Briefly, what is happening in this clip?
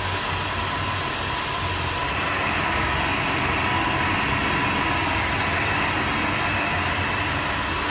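Tower crane cab interior: a steady mechanical hum with a whine from the crane's drive as it slews.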